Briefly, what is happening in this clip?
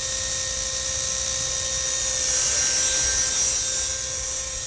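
Radio-controlled model helicopter in flight: its small engine and rotors give a high-pitched, steady whine.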